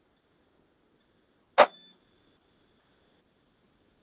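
A single sharp click about two seconds in, with a faint high ringing tone trailing after it for a second or so; otherwise near silence.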